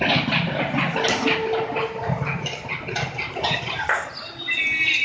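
Birds chirping over outdoor background noise, with a sharp thump just before the end.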